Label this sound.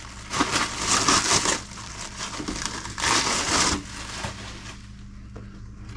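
plastic wrap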